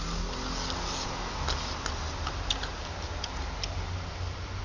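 Eating sounds: scattered soft clicks of chewing and handling food with the fingers, over a steady low rumble.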